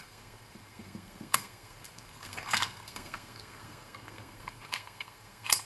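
Small screws and tools clicking and tapping against the plastic case of a Bose SoundDock Portable as stuck screws are worked loose: scattered sharp clicks, a small cluster about three seconds in and the loudest just before the end.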